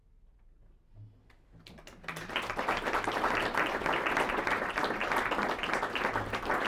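The last piano tone fades into near silence, then an audience breaks into applause about one and a half seconds in, swelling quickly and holding steady.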